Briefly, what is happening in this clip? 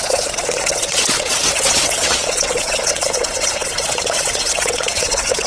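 Spring water trickling and splashing steadily, with a fine crackling spatter over a continuous rush.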